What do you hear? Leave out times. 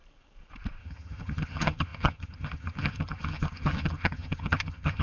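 A chocolate Labrador running on a forest trail, heard from a camera strapped to its body: rapid, irregular knocks and rustles of its footfalls and the jostling camera mount, with a few brief pauses.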